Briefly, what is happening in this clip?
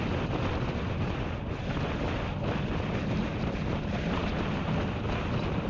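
Car waiting at a traffic light with a low steady hum.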